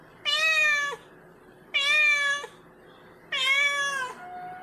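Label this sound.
cat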